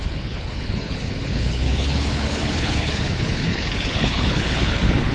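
A motor vehicle going by on the road, its engine and tyre noise swelling about one and a half seconds in and staying loud, over a low rumble.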